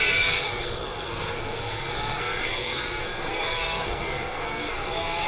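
Continuous motor-engine drone with several tones slowly rising and falling in pitch, over a low rumble.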